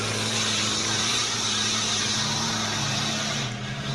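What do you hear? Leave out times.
Off-road 4x4 race vehicle engines revving and running on a rocky dirt track.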